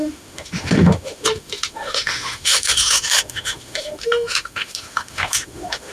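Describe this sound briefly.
Scattered clicks and knocks of small items being picked up and set down on a wooden workbench.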